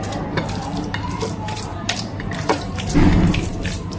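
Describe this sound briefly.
A bare hand kneading and mixing mashed spiny gourd with mustard oil on a ceramic plate: soft wet squishing, with scattered sharp clicks as fingers strike the plate. A steady low hum runs underneath.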